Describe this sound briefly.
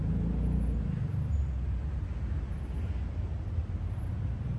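Street traffic: engines of passing vehicles running steadily.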